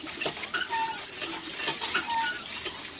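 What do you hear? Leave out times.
Water pouring from a spout over tiny fish being rubbed and rinsed by hand in a plastic basket, with frequent clicks and clinks of steel bowls and baskets being handled.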